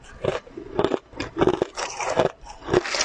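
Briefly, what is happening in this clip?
Close-miked crunching of crushed ice being chewed, a rapid, irregular run of crisp crunches.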